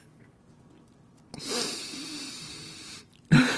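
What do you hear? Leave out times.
A man breathing out in a long shaky breath, caught between laughing and crying.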